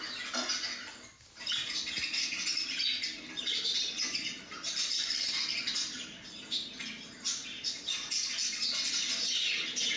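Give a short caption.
Budgerigars chattering: a busy, unbroken stream of fast high chirps, warbles and squawks from several birds together.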